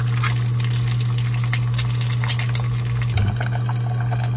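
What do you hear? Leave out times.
Eggs frying under a glass lid.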